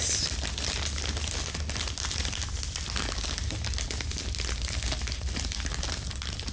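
Thin plastic packaging pouch crinkling as hands handle and turn it, a steady stream of small crackles.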